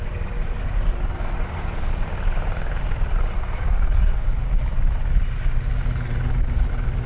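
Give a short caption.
Eurocopter EC120B Colibri helicopter running close by: a low rotor rumble mixed with turbine and tail-rotor noise.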